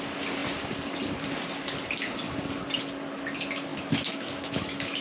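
Small drips and light splashing of water at an open ice-fishing hole as two rods are jigged, over a steady low hum. Two sharp knocks stand out, about four and five seconds in.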